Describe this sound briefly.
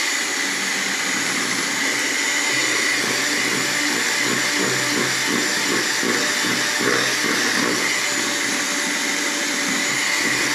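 Electric hand mixer running steadily, its twin beaters whisking butter, egg and sugar cake batter in a bowl.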